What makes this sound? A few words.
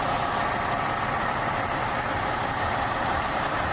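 fire truck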